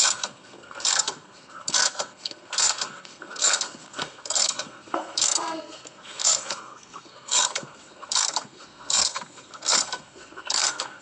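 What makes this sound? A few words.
ratchet wrench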